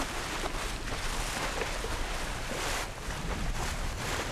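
Wind buffeting the microphone in gusts over the rush of sea water along the hull of a sailing yacht under way.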